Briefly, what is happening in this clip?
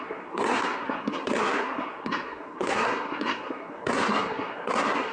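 Aerial fireworks firing in quick succession.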